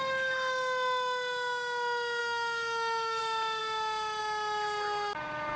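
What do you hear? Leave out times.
Fire engine siren, one long wailing tone that slides slowly down in pitch.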